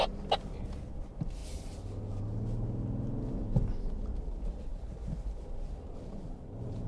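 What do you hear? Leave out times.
Ford Endeavour's 3.2-litre five-cylinder diesel engine heard from inside the cabin, pulling the automatic SUV through soft sand, its pitch rising and falling with the throttle.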